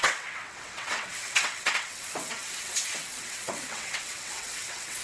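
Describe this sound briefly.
Writing on a board during a pause in speech.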